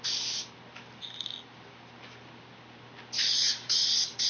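Aerosol can of Permatex headliner spray adhesive hissing in short bursts: one about a quarter second in, then three quick ones near the end. The glue comes out of the nozzle in little squirts as a light coat is laid on.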